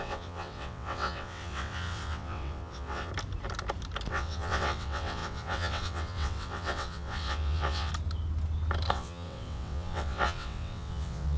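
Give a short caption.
Irregular small clicks and taps from a screwdriver and hands working at an SE Sport hydrofoil's bolt cover and its stainless steel screw on an outboard's lower unit, over a steady low rumble.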